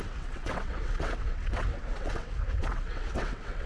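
Footsteps of a person walking at a steady pace, about two steps a second, over ground covered with dry fallen leaves.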